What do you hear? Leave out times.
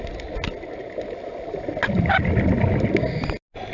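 Scuba regulator breathing underwater.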